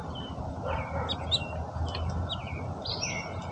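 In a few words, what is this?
songbird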